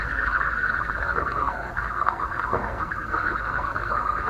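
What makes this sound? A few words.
fishing reel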